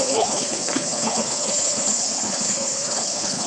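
Steady, high insect buzzing, with faint distant human voices underneath.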